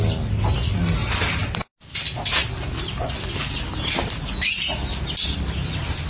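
Motorcycle clutch friction plates and steel plates clinking against each other as they are handled, with a few sharp clinks in the second half and a dull knock near the end. The sound breaks off completely for a moment about two seconds in, and faint bird calls sit behind.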